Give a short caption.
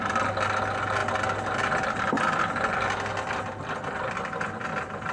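A few sharp metal knocks.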